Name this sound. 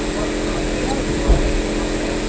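electrical hum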